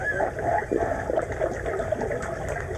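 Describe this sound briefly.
Underwater pool ambience heard through a submerged camera: a steady muffled water rumble with small clicks and gurgling blips scattered through it.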